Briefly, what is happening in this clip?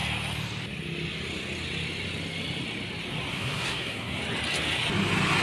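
Road traffic: motor vehicles passing on a nearby road, their engines swelling up and fading away.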